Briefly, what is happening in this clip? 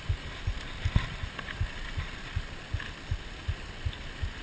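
Mountain bike riding over a rough dirt and rock singletrack: a steady rumble of the tyres and frame over the ground, with frequent rattles and clatters of the bike over bumps.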